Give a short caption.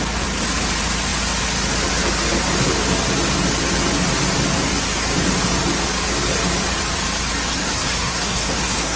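Pressure washer running steadily, its water jet spraying against a painted soffit, with a constant low engine-like hum under the hiss of the spray.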